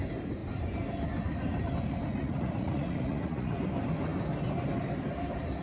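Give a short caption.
Freight cars of a BNSF mixed freight train rolling past close at speed: a continuous rush of steel wheels on rail with clacking over the rail joints, swelling and easing as tank cars and covered hoppers go by.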